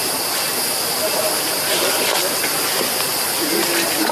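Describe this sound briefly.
Steady insect chorus: a constant high-pitched buzz.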